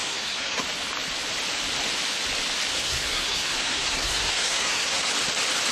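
Snowmelt water falling down a granite rock face and splashing onto the rocks below: a steady rushing hiss. A few low thumps near the start.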